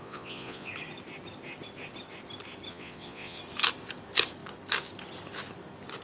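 Birds chirping faintly, then three loud, sharp crunches about three and a half to four and a half seconds in from chewing crisp raw bitter gourd.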